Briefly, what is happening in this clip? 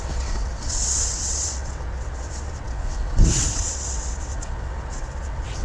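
Tarot cards being handled: soft rustling and sliding of cards, with a few light taps.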